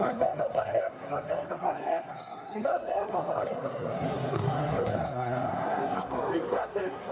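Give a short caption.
Basketball bouncing on a hardwood gym floor during play, with players calling out and short sneaker squeaks, echoing in a large gym.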